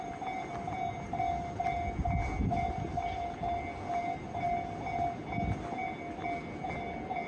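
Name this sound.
level crossing bell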